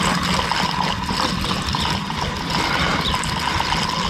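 Spinning reel being wound in after a bite on a ledger rod, a quick run of light ticking clicks over a steady background hiss.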